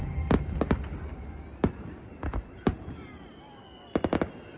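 Fireworks bursting overhead in an irregular series of sharp bangs and cracks, with a low rumble in the first second and a quick cluster of cracks near the end.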